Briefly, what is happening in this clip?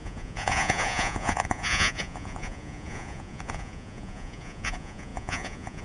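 Footsteps on the planks of a wooden footbridge: scattered light knocks.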